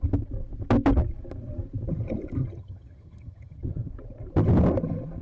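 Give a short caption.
Water moving against an underwater camera housing, a loud low rumbling and gurgling broken by many clicks and knocks as the camera is jostled and a speared fish is handled.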